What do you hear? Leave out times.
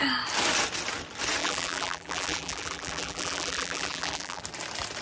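Plastic poly mailer bag crinkling and crumpling in irregular bursts as a child squeezes and pulls at it, trying to get it open.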